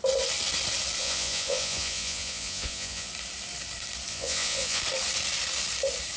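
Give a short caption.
Ginger and onion slices sizzling and frying in hot oil in a pot. The sizzle starts suddenly as the first pieces go in, fades somewhat.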